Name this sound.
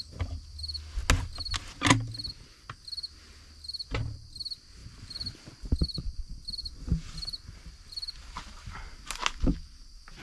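cricket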